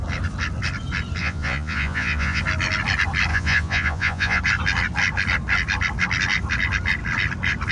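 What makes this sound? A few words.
duck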